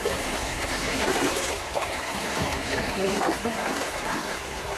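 Steady wash of shallow sea water, with a faint distant voice about three and a half seconds in.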